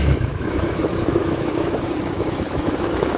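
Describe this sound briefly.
Motor vehicle on the move: a steady engine hum under road and wind noise.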